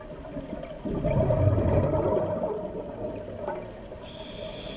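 Scuba regulator breathing underwater: a rush of exhaled bubbles starting about a second in and lasting about two seconds, then a hissing inhale through the regulator near the end.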